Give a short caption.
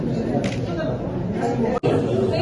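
Indistinct chatter of many people talking at once in a large room.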